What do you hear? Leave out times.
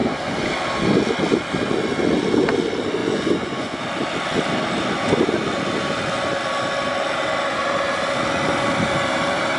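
Farm tractor's diesel engine running steadily under load as it tows a sack-laden trailer through a flooded paddy, with the tyres churning through water and mud.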